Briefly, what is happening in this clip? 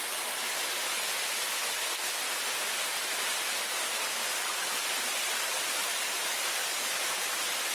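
Shiraito Falls: many thin threads of water spilling from a mossy rock face and splashing below, making a steady, even hiss that is brightest in the upper range.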